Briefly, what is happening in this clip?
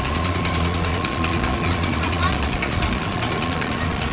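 Family roller coaster train rolling slowly along its tubular steel track through the station, a steady mechanical clatter over a low rumble.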